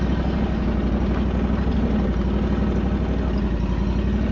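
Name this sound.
vehicle engine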